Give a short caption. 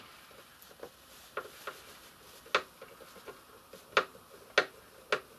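Screwdriver working screws out of the plastic underside of a Sinclair ZX Spectrum+ mock-up case.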